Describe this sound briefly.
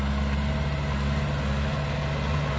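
Heavy earthmoving machine's diesel engine running steadily at low revs.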